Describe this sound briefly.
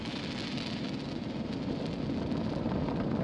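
Falcon 9 Block 5 first stage's nine Merlin 1D engines during ascent, heard as a steady rushing rumble.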